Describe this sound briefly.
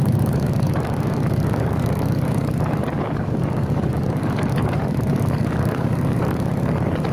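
Harley-Davidson Sportster air-cooled V-twin motorcycle engine running steadily at cruising speed, heard from the saddle with wind rushing over the microphone.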